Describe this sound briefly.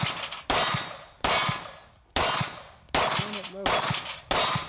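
Pistol fire at steel targets, a plate rack and a Texas Star: about twenty shots, each hit ringing the steel. They come in a steady string of shots with short pauses, and end in a quick burst of about five shots with the steel left ringing.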